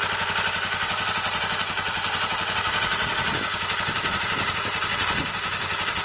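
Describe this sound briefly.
Honda Silk Road's single-cylinder four-stroke engine idling steadily with an even, rapid exhaust pulse. It is running at slow idle with flushing oil in the crankcase to clean it out before the oil change.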